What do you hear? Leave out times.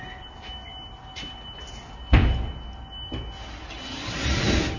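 Workers handling and fitting a sheet of drywall against a wall.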